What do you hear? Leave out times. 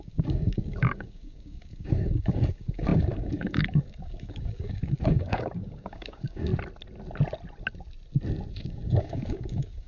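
Underwater sound heard through a GoPro dive housing: irregular muffled knocks and thumps with water sloshing, as a diver works steel spear shafts out of a speared yellowfin tuna.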